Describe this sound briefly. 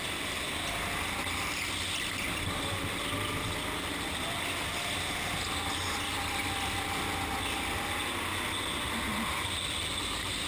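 Go-kart driven around a track: its motor note rises and falls again and again with speed through the corners, over a steady rush of noise.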